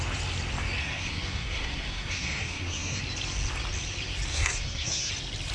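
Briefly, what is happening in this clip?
Outdoor ambience.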